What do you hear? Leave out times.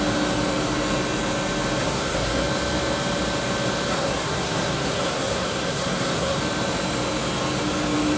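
Giddings & Lewis G60T horizontal boring mill running under power: a steady electric hum and whir.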